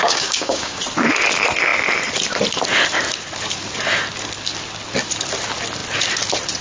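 A chocolate Labrador retriever running around a wet lawn: many quick scuffs and footfalls, with a short hissy swell about a second in.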